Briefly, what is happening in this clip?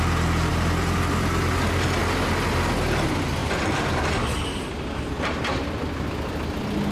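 Diesel engine of a Doosan Solar130W-V wheeled excavator running as it loads sand into a dump truck.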